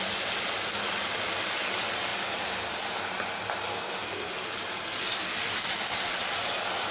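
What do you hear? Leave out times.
Batter-coated baby corn deep-frying in hot oil in a kadai.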